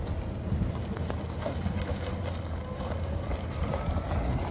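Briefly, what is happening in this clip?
2006 FYM Motobishi electric golf cart driving slowly across gravel: tyres crunching on the stones under a steady low rumble of wind on the microphone.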